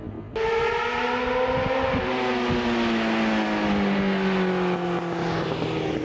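Sport motorcycle engine running, its pitch falling slowly and steadily as the bike rolls along the road. There is a short quieter dip just at the start.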